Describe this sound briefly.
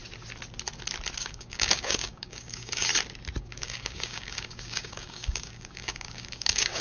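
Baseball trading cards being handled and sorted into stacks on a table: dry rustling of card stock in quick, irregular strokes, some louder than others.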